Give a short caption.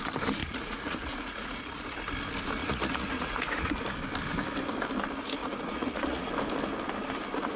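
A bike ridden over a rocky trail: tyres crunching and knocking over loose stones.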